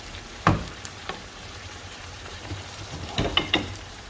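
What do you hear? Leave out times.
Sweet-and-sour tomato sauce frying with a steady sizzle and crackle in a pan as fried eggplant slices are stirred in with a wooden spoon.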